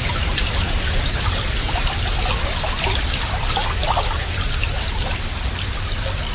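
Ambient running water: a steady rushing hiss with scattered drips and trickles, like a stream flowing over rocks.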